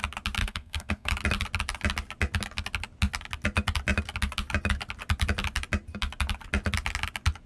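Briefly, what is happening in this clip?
Continuous fast typing on a stock Keydous NJ81 75% mechanical keyboard kit fitted with KTT Kang White linear switches and Cherry-profile keycaps: a dense, steady stream of keystroke clacks with only brief pauses.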